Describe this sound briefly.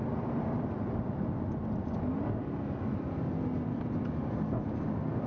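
Jaguar F-Type SVR's supercharged V8 revving hard, its engine and exhaust note climbing and dropping in pitch as it accelerates and shifts.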